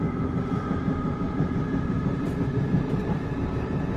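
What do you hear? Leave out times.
Class 455 electric multiple unit accelerating, heard from inside the carriage: traction motor whine climbing steadily in pitch in several overlapping rising tones, over a steady wheel-and-rail rumble with clickety-clack from the rail joints. The sound grows slowly louder as the train gathers speed.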